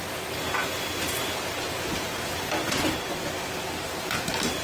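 Plastic fire alarm horn strobe cover being handled and snapped onto its wall-mounted base: a knock about two and a half seconds in, then several sharp plastic clicks in the last second and a half, the loudest at the very end as the cover snaps into place.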